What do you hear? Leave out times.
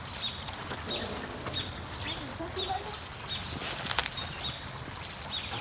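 Shallow rocky creek water trickling steadily over stones, with frequent short high chirps repeating throughout.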